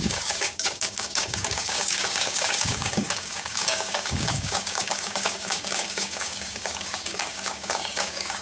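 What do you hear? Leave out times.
Wire whisk beating a still-runny mixture of instant coffee, sugar and warm water in a glass bowl by hand: a fast, steady clatter of whisk wires against the glass, with occasional dull knocks. This is the early stage of whipping dalgona coffee, before the mixture turns light and frothy.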